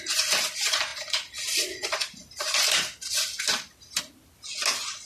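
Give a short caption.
Gift-wrapping paper rustling and crinkling in irregular bursts as a wrapped package is opened by hand.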